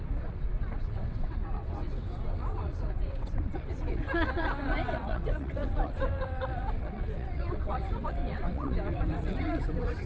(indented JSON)
{
  "title": "People's Square park, Huangpu District - walking in the park",
  "date": "2013-11-23 16:53:00",
  "description": "walking in the park, Toward the exit of the park, Binaural recording, Zoom H6+ Soundman OKM II",
  "latitude": "31.23",
  "longitude": "121.47",
  "altitude": "11",
  "timezone": "Asia/Shanghai"
}